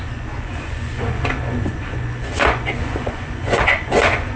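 Kitchen knife slicing shallots on a cutting board: separate sharp taps of the blade hitting the board, a second or more apart at first, then coming in a quicker run of four or five near the end.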